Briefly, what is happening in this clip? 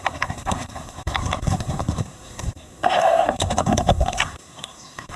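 Sharp clicks, knocks and rattles of a hand working a small machine's sliding carriage on its steel guide rods and pressing its lever microswitches.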